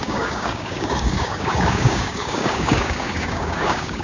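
Legs wading through shallow floodwater and grass, the water sloshing with each step, with wind buffeting the microphone.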